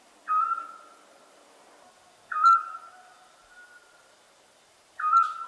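An owl calling three times, about every two and a half seconds. Each call is a short whistled note that starts with a brief higher note and settles onto a steady tone.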